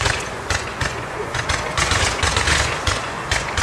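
Röder Irrlicht Weiß Roman candle cluster firing white stars: a rapid, irregular string of pops with low thumps, about four a second.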